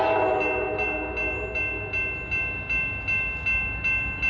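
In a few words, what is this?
train horn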